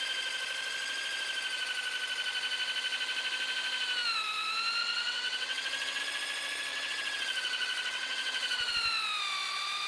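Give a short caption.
Electric drill spinning an aluminum bicycle seatpost while 220-grit sandpaper is pressed against it: a loud, steady motor whine that sags in pitch and recovers several times as the sanding pressure changes, over the hiss of the paper on the metal.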